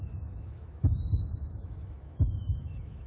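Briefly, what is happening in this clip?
A heartbeat-like suspense effect in the soundtrack.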